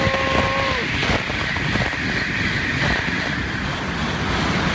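N700-series Shinkansen bullet train passing at speed, a loud steady rush of air and rail noise, with wind buffeting the microphone. A brief steady tone sounds in the first second.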